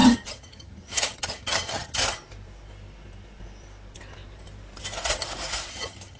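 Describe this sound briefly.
A metal spoon scrapes and clinks against a glass bowl as it tosses crisp fried thenkuzhal pieces in jaggery syrup. The sound is faint and comes in short bouts of clicking, with pauses between them.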